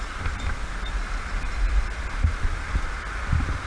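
Low wind rumble and handling noise on a helmet-mounted camera as a climber moves up rock, with a couple of dull knocks: one about two seconds in, another near the end.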